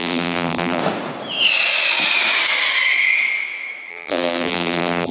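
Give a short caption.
Mascletà: a dense, continuous barrage of firecracker bangs, with shrill whistles sliding down in pitch over the din. The barrage breaks off and starts again abruptly several times.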